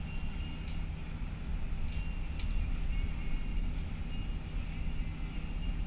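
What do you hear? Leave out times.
Steady engine and road rumble heard from inside a bus cruising at highway speed.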